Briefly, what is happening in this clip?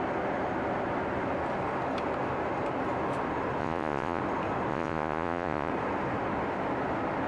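Steady rushing cabin noise of a Boeing 747-8i jet airliner in flight.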